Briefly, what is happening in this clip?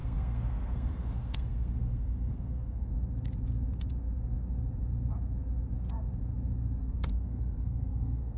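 Steady low server drone, loudest throughout, under irregular computer-keyboard typing clicks.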